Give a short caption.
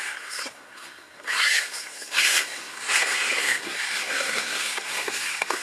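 Radio-controlled monster truck driving over grass, dirt and rocks, a high whine rising and falling as the throttle changes, over the rustle of its tyres.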